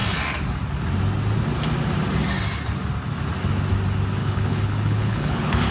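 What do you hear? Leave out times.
An engine running steadily with a low hum.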